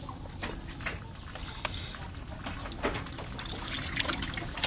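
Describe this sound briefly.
Muscovy ducks and chickens feeding from basins of wet vegetable scraps: faint wet dabbling and pecking clicks, with occasional soft clucks.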